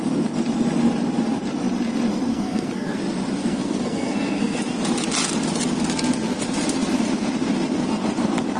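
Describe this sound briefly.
Car engine running and tyres rolling, heard from inside the cabin while driving slowly on a rough road. The engine note rises and falls gently, with a few short knocks along the way.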